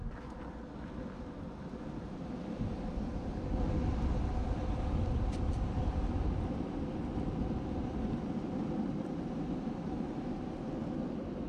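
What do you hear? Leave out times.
Longboard wheels rolling over pavement: a steady rumble with a faint hum, rising and falling in level, and a couple of sharp clicks.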